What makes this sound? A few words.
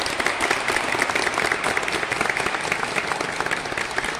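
applause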